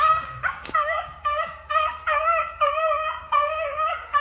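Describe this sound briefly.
Hounds barking: a few single barks.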